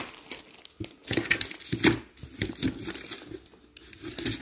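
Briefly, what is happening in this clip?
Clear plastic bag of dog chew treats crinkling and rustling as it is handled, in irregular crackles.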